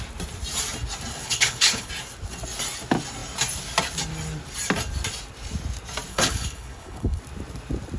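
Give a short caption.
Perforated metal pizza peel clicking and scraping against the stone floor and steel mouth of a pizza oven as the pizza is turned, in irregular clinks and knocks. Under it, a low rumble of wind on the microphone.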